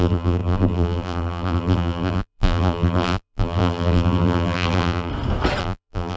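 Narrow-gauge railway carriages running along the track: a steady rumble and clatter of wheels on rails, heard from inside a moving carriage. It is broken four times by short gaps of dead silence.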